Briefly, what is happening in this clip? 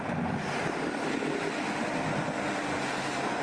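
Automatic tunnel car wash heard from inside the car: cloth brushes and water spray washing over the windshield and body, a loud, steady rush of noise.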